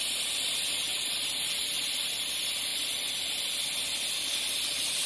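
Bridgeport EZ-Trak CNC mill drilling a through hole in a metal tube under mist coolant. A steady, even hiss of the coolant spray is the main sound, with no change in rhythm.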